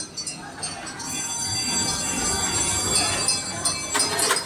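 Electric kiddie ride train running along its steel rail track, the wheels giving a steady rumble with a thin high whine, then a run of sharp clicks as it passes close near the end.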